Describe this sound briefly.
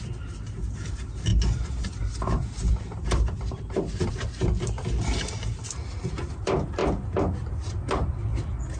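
Scattered clicks, taps and rubbing as a gloved hand works an oiled metal adapter fitting and its hose clamps into a rubber fuel filler-neck hose.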